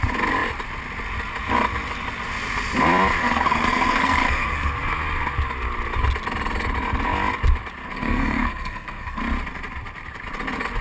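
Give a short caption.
Dirt bike engine under hard throttle.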